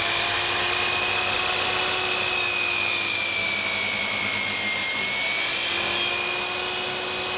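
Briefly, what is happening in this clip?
Bosch GTM 12 JL miter saw making two cuts through a softwood board.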